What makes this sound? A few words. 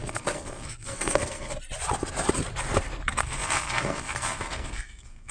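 canvas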